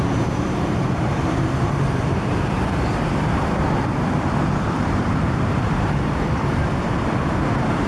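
Road traffic noise from a busy, congested city street: a steady rumble of many cars and buses moving together.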